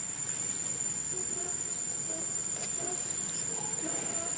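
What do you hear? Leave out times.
Steady high-pitched drone of insects in the forest, one unbroken tone, with faint short sounds scattered underneath.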